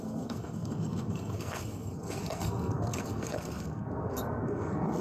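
Hands rummaging through a plastic toolbox: plastic bags rustling and tools and parts clicking and knocking, with a few sharp clicks.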